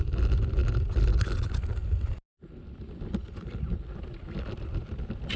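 Wind noise on a bicycle-mounted camera's microphone, with the bike's tyres rolling over a gravel forest path. The sound drops out for a moment about two seconds in, then comes back quieter as the bike rolls along a dirt trail, with a short hiss near the end.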